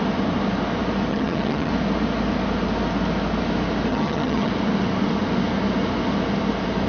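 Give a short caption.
Towboat's diesel engines running with a steady low drone as it pushes loaded barges upriver.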